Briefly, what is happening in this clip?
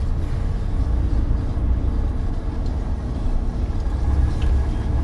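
Volvo FMX truck's diesel engine idling while stopped in traffic, a steady low rumble.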